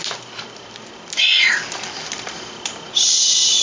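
A woman's long whispered "shhh" near the end, after a short whispered sound about one and a half seconds in. A book page is turned with a soft click just after the start.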